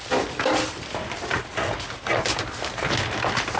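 A schoolgirl's footsteps across a classroom floor, with scattered soft knocks and rustles from children at wooden desks.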